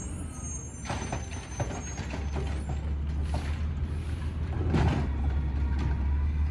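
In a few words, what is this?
garbage truck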